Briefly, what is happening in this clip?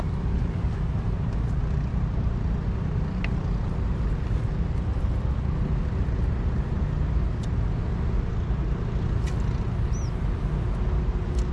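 Steady low rumble of wind buffeting the microphone on an open jetty, with a faint steady hum underneath.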